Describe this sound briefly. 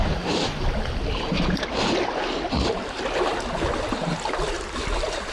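Wind on the microphone and small sea waves lapping at a rocky shore, with a few sharp knocks.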